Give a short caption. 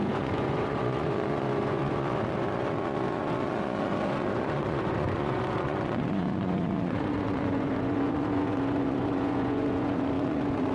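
Ducati 1199 Panigale S's Superquadro L-twin engine under way at highway speed.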